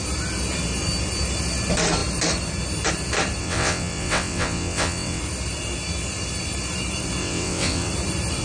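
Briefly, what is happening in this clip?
Toy coaxial RC helicopter's small electric motors whining high and steady.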